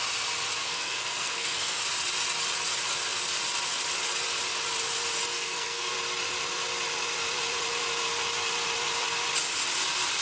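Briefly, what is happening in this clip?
Sawmill band saw cutting a young pine cant lengthwise: a steady high hiss of the blade in the wood. The level steps up and down several times as the cut goes on.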